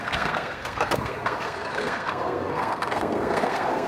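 Hard wheels rolling across the concrete of a skatepark bowl: a steady rough rumble, with a sharp knock at the very start and another about a second in.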